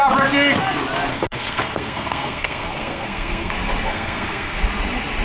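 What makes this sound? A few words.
people shouting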